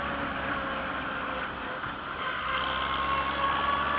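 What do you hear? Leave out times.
Vintage farm tractor engine running under way on the road, heard close up.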